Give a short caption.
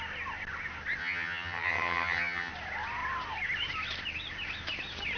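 A dense chorus of many birds chirping and whistling at once, short rising and falling calls overlapping without a break.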